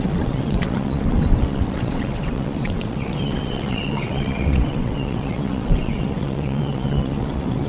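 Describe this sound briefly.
Kayak paddling on calm river water: the paddle blades dip and pull, with light splashes and drips running off the paddle, and a few sharp clicks.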